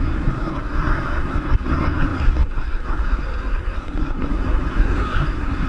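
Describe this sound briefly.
BMW R1200GS Adventure's boxer twin engine being ridden on gravel.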